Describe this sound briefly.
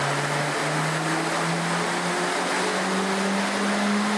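Toyota Celica GT-Four RC's turbocharged four-cylinder, fitted with an aftermarket air filter and exhaust, on a rolling road.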